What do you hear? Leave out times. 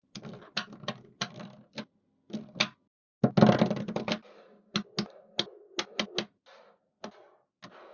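Small magnet balls clicking as they snap onto one another, in irregular runs of sharp clicks. Denser rattling comes when several balls are shuffled at once.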